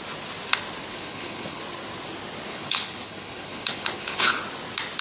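Push-buttons on a small plastic Equiteacher wireless receiver clicking as they are pressed: six short, sharp clicks at uneven gaps, with two quick pairs in the second half.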